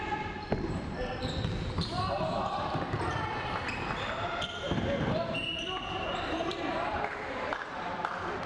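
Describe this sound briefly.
Futsal match play in an echoing sports hall: the ball is kicked and knocks on the wooden court again and again, while players shout to each other.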